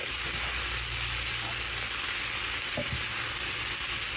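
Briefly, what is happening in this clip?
Ground meat and chopped vegetables sizzling in a nonstick frying pan while being stirred with a wooden spatula, which knocks against the pan now and then.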